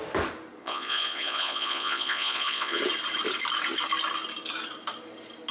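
Metal spoon stirring a mixed drink in a drinking glass, with rapid clinking against the glass from about half a second in, easing off near the end.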